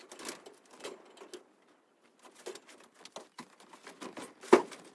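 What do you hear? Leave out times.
Irregular rustling, rattling and knocking of hexagonal chicken-wire mesh being handled and fastened, with movements on a bamboo-slat floor.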